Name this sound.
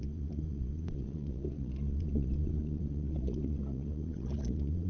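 splashing, wind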